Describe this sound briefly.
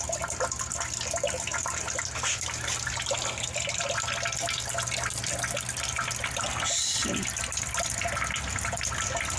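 Water pumped up a PVC hydroponic tower raining down inside it, a faint irregular patter of drips and trickles splashing into the bucket below.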